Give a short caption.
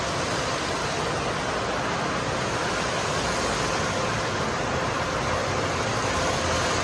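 Automatic conveyor tunnel car wash running: spinning wash brushes and water spray make a steady rushing noise.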